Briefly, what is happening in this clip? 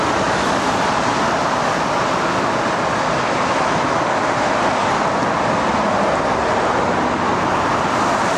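Diesel engines of MAN military logistic trucks passing, the engine note falling in steps as they go by, over steady tyre noise.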